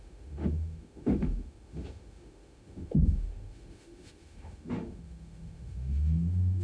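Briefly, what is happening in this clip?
A few soft knocks and bumps from handling.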